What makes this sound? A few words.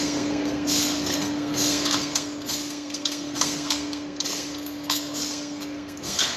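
metal clanking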